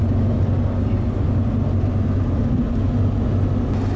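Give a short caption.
Pickup truck with a camper driving along the highway, heard from inside the cab: a steady low engine drone with road and tyre noise.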